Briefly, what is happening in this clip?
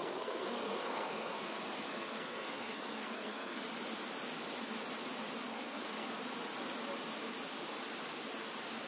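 Steady, high-pitched insect chorus, unbroken throughout.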